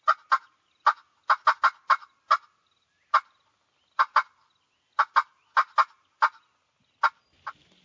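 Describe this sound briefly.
Wild turkeys clucking.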